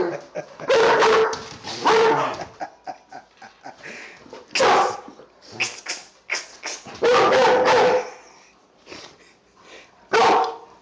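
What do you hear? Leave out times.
Dog barking over and over in short bursts at a small toy police car that scares it.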